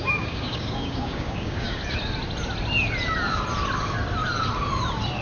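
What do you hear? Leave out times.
Several birds singing, with quick falling and rising chirps and whistles, over a steady low rumble of outdoor background noise.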